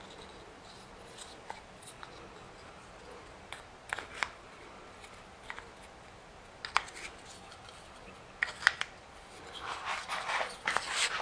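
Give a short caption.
Pieces of a small mini-katana display stand clicking and scraping as they are handled and fitted together: scattered light clicks.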